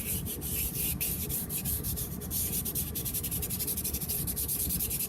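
Fingers rubbing chalk pastel into paper in small circles to blend the colour: a faint, scratchy rustle of quick repeated strokes.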